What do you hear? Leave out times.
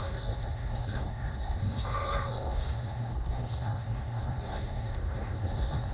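Insects droning steadily at a high pitch.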